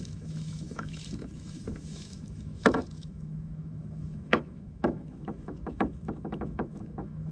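Spinning fishing reel being cranked, a low steady whir that comes and goes. It is broken by sharp clicks and knocks, the loudest about two and a half seconds in, with a quicker run of ticks a couple of seconds later.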